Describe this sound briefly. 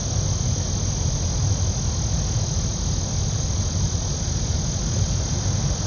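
Insects calling in a steady, even high-pitched chorus over a low rumble.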